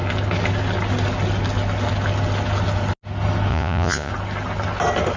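Steady liquid sound of a dish cooking in its sauce in a pan, with a few light clicks. The sound drops out completely for a moment a little past three seconds in.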